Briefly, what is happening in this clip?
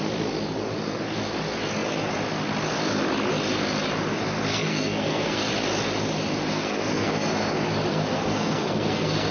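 Airplane engine running steadily with an even engine hum under a broad roar.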